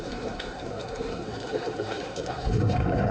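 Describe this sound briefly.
Underwater sound picked up through a diving camera's housing: a muffled, hissing water noise with the bubbling of scuba divers' exhaled air.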